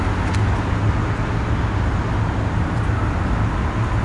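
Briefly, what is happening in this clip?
Steady low rumble of motor traffic.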